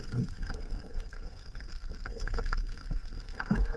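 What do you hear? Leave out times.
Muffled underwater sound picked up by a submerged camera.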